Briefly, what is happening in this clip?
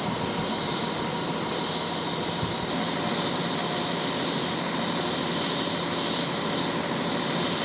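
Steady drone of a fire engine's diesel engine running its water pump, with no break in the noise.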